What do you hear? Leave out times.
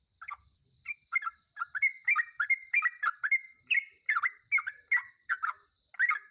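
Yellow-vented bulbul (trucuk) singing loudly.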